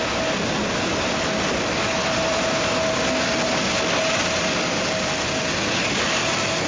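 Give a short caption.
Swiss Be 6/8 'Crocodile' electric locomotive running along the track with a steady rumble and a steady whine, slowly fading as it moves away.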